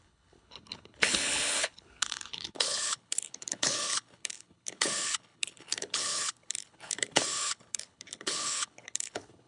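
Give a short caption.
DeWalt cordless drill/driver run in a string of short bursts, backing wood screws out of a steel fender washer on a wooden vise jaw.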